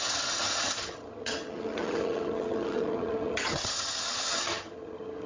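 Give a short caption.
MIG welder tack-welding a steel box.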